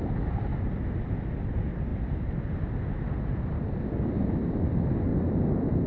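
Motorcycle riding along at road speed: the engine running steadily under a constant rush of wind over the microphone.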